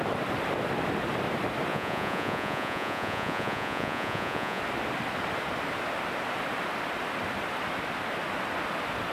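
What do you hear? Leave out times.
Turbulent whitewater of river rapids at a small waterfall rushing steadily, with wind rumbling on the microphone.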